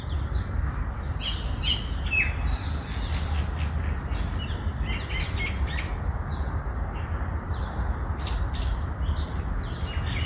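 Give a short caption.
Many small birds chirping and twittering in quick, overlapping calls throughout, over a steady low rumble.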